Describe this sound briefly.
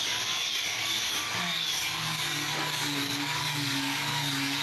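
Two angle grinders fitted with sanding discs running against wooden boards: a steady whirring hiss.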